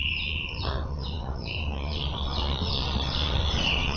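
Small birds chirping over and over, quick short notes that mostly fall in pitch, over a low steady hum.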